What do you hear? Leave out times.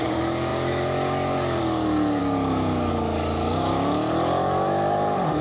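Dodge Charger Hellcat Redeye's supercharged 6.2-litre Hemi V8 doing a burnout, with a rear tyre spinning on the pavement. The driver thinks only one tyre spun.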